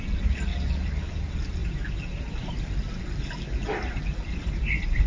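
Water from a small tiered fountain bird bath pouring from its top bowl into the basin below, a steady trickling splash.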